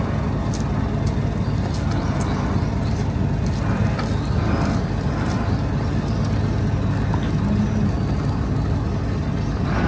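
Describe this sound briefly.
Steady low mechanical hum, with faint short rustles and taps here and there.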